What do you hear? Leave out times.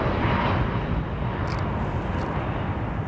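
Airbus A320's twin IAE V2500 turbofans on landing approach, passing low overhead.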